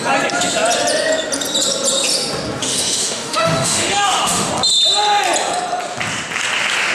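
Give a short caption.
Basketball bouncing on a wooden gym floor during live play, with players' voices and shouts mixed in, heard in a large indoor hall.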